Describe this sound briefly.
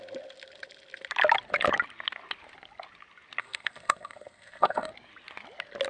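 Muffled water sloshing and gurgling heard through an underwater camera housing, with scattered splashes from a dog paddling and a snorkeler swimming at the surface.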